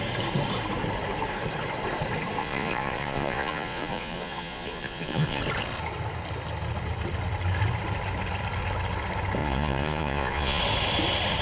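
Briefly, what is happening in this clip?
Scuba diver breathing through a regulator underwater.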